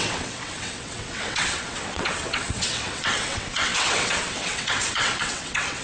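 Chalk writing on a blackboard: an irregular string of sharp taps and short scratchy strokes as the chalk meets the board, starting about one and a half seconds in.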